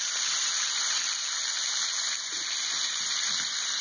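Bacon sizzling in a frying pan: a steady hiss of fat frying.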